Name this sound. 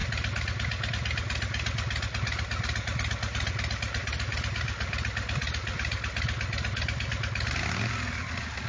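motorcycle engine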